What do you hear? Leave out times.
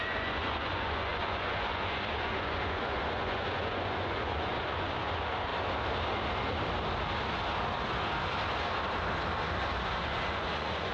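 Boeing 747-400 freighter's four GE CF6-80C2 turbofans spooling up to takeoff power for the takeoff roll.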